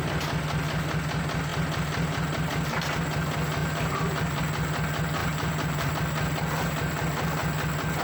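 Diesel dump truck engine idling steadily with a fast, even pulsing, with a sharp knock right at the start and another about three seconds in.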